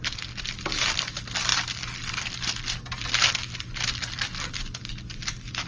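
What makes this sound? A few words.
paper wrapper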